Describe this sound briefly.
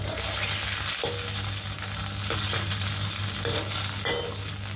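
Slices of Chinese New Year cake pan-frying in hot oil in a wok.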